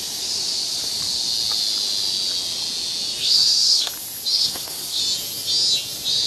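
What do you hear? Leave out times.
Cicadas calling in summer trees: a steady high-pitched drone.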